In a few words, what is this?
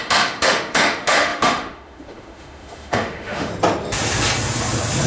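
hammer, torch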